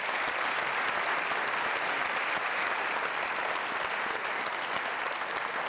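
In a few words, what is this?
applause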